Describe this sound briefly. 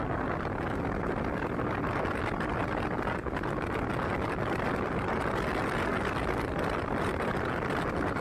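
Bajaj Pulsar NS200 with a custom exhaust being ridden: its single-cylinder engine runs under way, steady and loud, largely buried under wind rush on the microphone, with the engine note faintly shifting in pitch.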